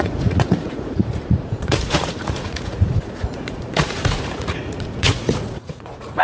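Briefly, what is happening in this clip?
Volcanic stones knock and scrape against each other as they are shifted and set by hand into a dry stone wall.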